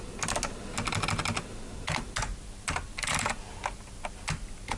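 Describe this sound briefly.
Computer keyboard being typed on in short, irregular runs of key clicks.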